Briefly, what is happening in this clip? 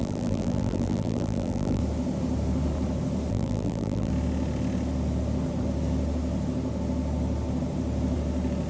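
A boat's engine running steadily, a constant low hum with an even drone above it.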